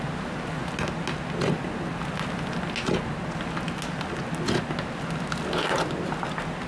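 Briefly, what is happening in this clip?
Thick icee slime being pressed and squeezed by hand, giving scattered crackles and pops.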